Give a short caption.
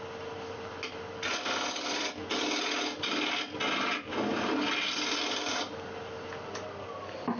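Bowl gouge cutting the foot of a wooden bowl spinning on a wood lathe, peeling off continuous shavings in two long passes with a short pause between them, while the lathe hums steadily.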